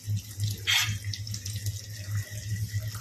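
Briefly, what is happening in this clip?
Chicken burger patties shallow-frying in oil in a pan on a gas burner, sizzling and crackling steadily, over a low hum.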